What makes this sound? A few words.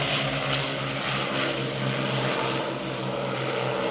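propeller aircraft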